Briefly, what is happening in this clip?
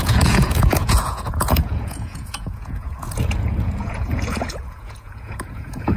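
Kayak paddling on a lake: paddle blades dipping and water splashing and dripping close by.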